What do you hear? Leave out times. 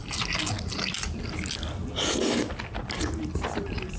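Close-up eating sounds: steady chewing and biting with many irregular crunches and wet mouth clicks, from rice cakes in cream sauce and crunchy spicy pork cartilage (odolppyeo).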